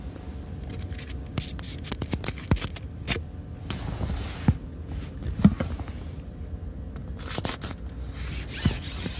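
Carbon fishing pole being pushed out over the water: scraping and rubbing with bursts of quick rattling clicks as the sections slide out.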